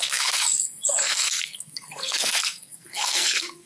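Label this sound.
footsteps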